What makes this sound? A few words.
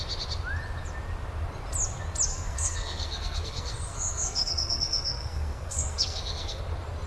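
songbird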